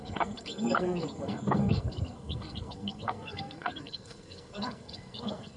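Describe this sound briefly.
Baby chicks peeping constantly in quick, high chirps.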